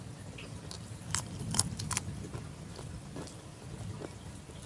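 People eating with their hands, chewing, with a few sharp crunches about one to two seconds in, over the steady low noise of heavy rain.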